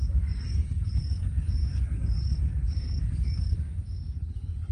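An insect chirping: a short high note repeated roughly every half second, stopping near the end, over a steady low rumble.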